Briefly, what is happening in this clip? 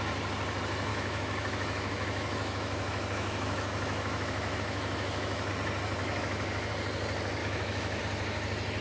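Small engine-driven water pump running steadily, a constant low drone with an even firing rhythm, pumping the pond out through hoses.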